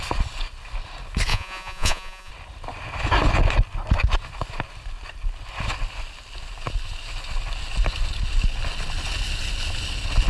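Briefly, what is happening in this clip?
Bicycle ridden fast over a thick layer of dry fallen leaves: tyres rustling and crunching through the leaves, with a few sharp knocks as the bike jolts over bumps.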